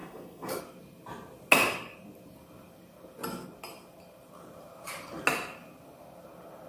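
A few sharp clinks and knocks of tableware, spoons against ceramic mugs and dishes on a table. The loudest, ringing clink comes about one and a half seconds in and another about five seconds in, with softer knocks between.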